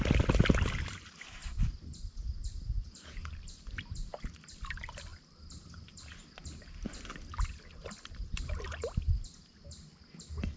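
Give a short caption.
Shallow lake water splashing and dripping as a caught fish is handled at the surface.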